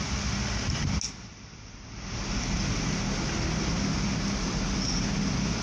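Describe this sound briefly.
Steady machine hum and hiss of room background noise.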